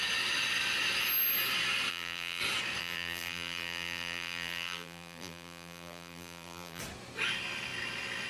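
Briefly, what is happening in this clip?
Mori Seiki NLX2500-SY CNC turning centre machining a leaded-steel cam, its spindle and live-tool motors whining while the tools cut. The whine changes pitch and stops and starts between cutting moves.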